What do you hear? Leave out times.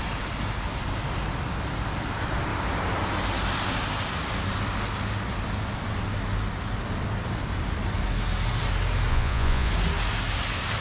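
Cars passing on a rain-soaked city street, their tyres hissing on the wet road in three swells.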